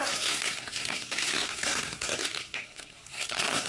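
Bubble wrap crinkling and crackling as hands unwrap a package, with louder bursts about one and a half seconds in and near the end.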